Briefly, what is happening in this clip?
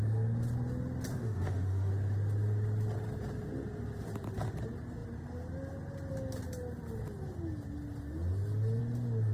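Double-decker bus's diesel engine heard from inside the bus, its pitch rising and falling through gear changes as it drives, with light rattles.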